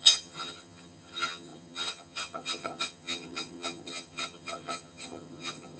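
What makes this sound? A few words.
ratchet wrench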